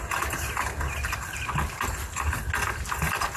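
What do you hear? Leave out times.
Irregular light clicks and taps from fishing rods and tackle being handled, over a steady low rumble.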